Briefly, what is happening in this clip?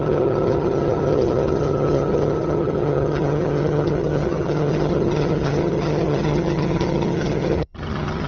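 Tractor engine running steadily under load as it pulls a landscape rake across rough pasture.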